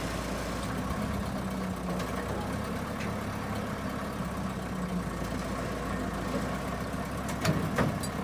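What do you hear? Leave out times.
Case 1740 skid steer's engine running steadily while the loader arms lift, with a few short knocks.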